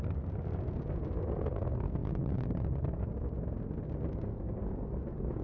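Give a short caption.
Atlas V rocket in ascent.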